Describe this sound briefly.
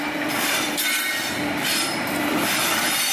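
Container train's loaded freight wagons rolling slowly past on steel wheels, with high wheel squeal and clicks over the rail joints.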